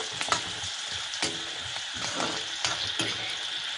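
Sliced onions sizzling as they fry in hot mustard oil in an iron kadai, with a steel ladle scraping and knocking against the pan now and then as they are stirred.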